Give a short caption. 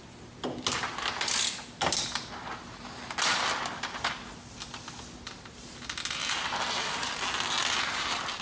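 Window-tinting hand tools handled and worked against the glass and frame: scattered light clicks, taps and knocks.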